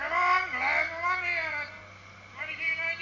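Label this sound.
tractor engine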